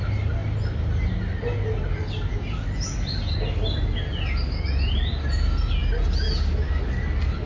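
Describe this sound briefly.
Birds calling.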